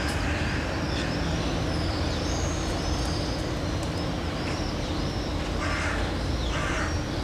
Soundscapes > Urban
Roma Rooftop EarlyMorning june2025 1
Early morning (5.30AM) on the rooftop of the Swiss Institute, Roma, june 2025. Many birds : seagulls and crows, swifts and parrots. General rumble of the city in the background. Sur le toit de l'Istituto Svizzero de Rome au petit matin (5h30), juin 2025. Les premiers oiseaux : mouettes, corneilles, martinets, perruches. Bruit de fond de la ville, encore léger.